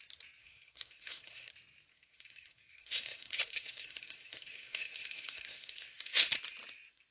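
A trading-card booster pack's wrapper crinkling as it is handled and opened. A couple of sharp crackles come about a second in, then a longer stretch of crinkling with the loudest crackle near the end.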